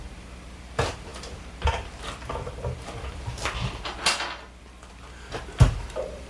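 Metal tools and small hardware clinking and knocking as they are handled and moved about on a workbench, with a heavier thump about five and a half seconds in.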